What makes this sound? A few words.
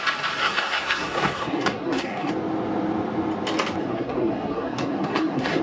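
drill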